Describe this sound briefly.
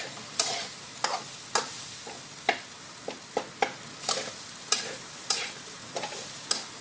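A metal spatula scraping and clinking irregularly against a steel wok as fried rice is stir-fried, over a steady sizzle of frying.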